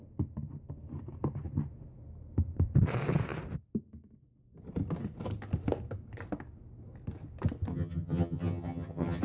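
Rummaging in a wooden cabinet: dense light clicks, knocks and rustling as items are moved about, with a louder crinkling rustle about two and a half seconds in and a short lull just after.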